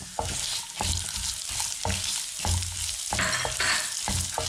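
Sliced onions sizzling in hot oil in a nonstick pan, stirred with a spatula that scrapes and knocks against the pan. The sizzling grows louder about a second in as the stirring starts.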